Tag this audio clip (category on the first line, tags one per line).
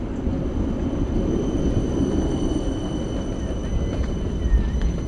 Sound effects > Vehicles
tram
vehicle
rail